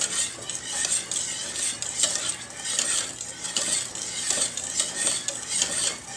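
Wire whisk stirring thick custard in a stainless steel pot, its wires scraping and clicking against the metal sides and bottom in repeated strokes, roughly two a second.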